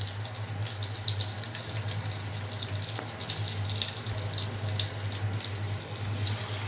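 Chicken kofta frying in shallow oil in a non-stick wok: a steady sizzle full of fine crackles and pops, over a constant low hum.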